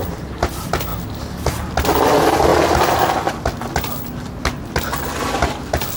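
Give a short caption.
Boxing-gloved punches landing on a hanging heavy bag in quick, uneven combinations, each a short sharp thud.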